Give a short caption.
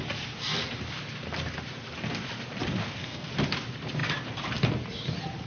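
Irregular knocks and thuds of actors moving about a stage, heard over a steady hiss.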